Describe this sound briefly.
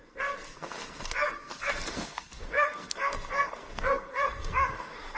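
Hunting hound giving voice on a hare's trail.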